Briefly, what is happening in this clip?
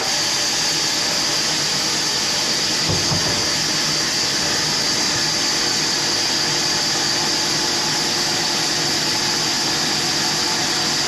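Large industrial band saw running steadily as logs are fed through its blade, a loud unbroken machine noise with a strong high hiss.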